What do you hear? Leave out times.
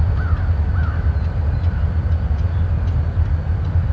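Diesel locomotives running with a steady low rumble.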